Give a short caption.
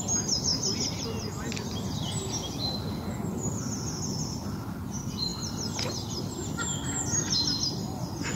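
Small songbirds singing.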